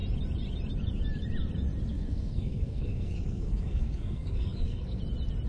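Small birds chirping in many short, quick notes over a steady low rumble of wind.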